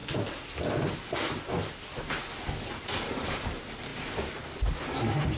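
Plastic-wrapped foam packing being handled and moved about, rustling and crinkling, with two sharp knocks about two seconds apart, the first about a second in.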